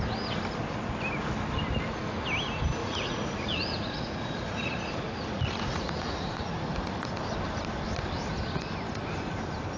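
Outdoor ambience: small birds chirping in short rising and falling notes over a steady hiss, with scattered light clicks and taps in the second half.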